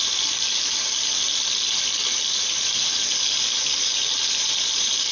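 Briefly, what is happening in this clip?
Bathroom sink faucet running steadily, a thin stream of water splashing onto the drain.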